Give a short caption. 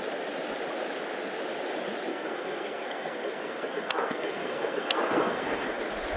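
River water rushing steadily over a shallow stony run.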